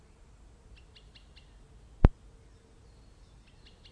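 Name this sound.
bird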